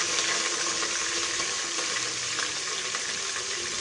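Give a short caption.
Grated onion sizzling as it goes into hot oil in a cooking pot, a steady hiss that slowly dies down.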